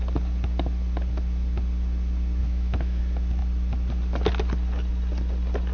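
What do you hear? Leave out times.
Scattered light clicks and taps of handling noise.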